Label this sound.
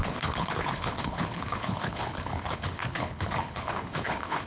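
horse hooves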